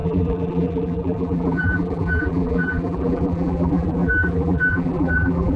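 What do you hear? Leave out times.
CAT D6 bulldozer working.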